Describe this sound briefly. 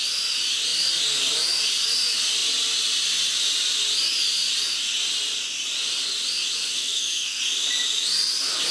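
SKRC Q16 mini quadcopter's motors and propellers whining in flight. The high pitch wavers up and down as the throttle changes.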